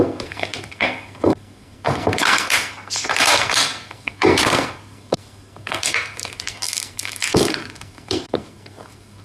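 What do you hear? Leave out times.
A high-heeled shoe crushes a series of small objects one after another, giving repeated cracks, crunches and crumpling in clusters with short gaps. Among the objects are hollow plastic balls and paper cups being flattened.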